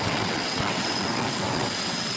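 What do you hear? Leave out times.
Drag-racing jet car's turbine engine running steadily.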